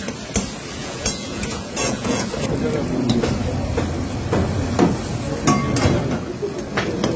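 Chicken karahi sizzling and bubbling in a steel karahi over a high flame, with several sharp metal clinks from the lid and tongs as the lid is lifted off.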